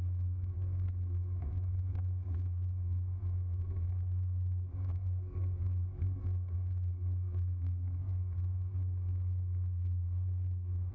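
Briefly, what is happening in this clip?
Motorboat engine running steadily at speed: a loud, deep, even drone, with scattered knocks of the hull over the chop.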